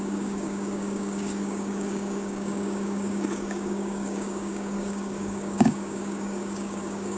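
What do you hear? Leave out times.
A pot of water at a rolling boil on an electric cooktop.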